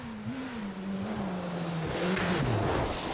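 Skoda Fabia S2000 rally car's engine running hard at a steady, wavering pitch. About two seconds in comes a loud crash as the car strikes something and has its rear corner torn off, and the engine note drops away. A second sharp knock follows near the end.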